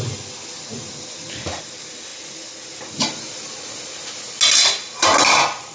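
Metal idli plates knocking and clattering as they are handled and fitted onto the idli stand's central rod: a few light knocks, then two louder metallic clatters near the end.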